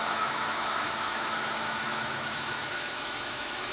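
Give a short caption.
Steady background hiss.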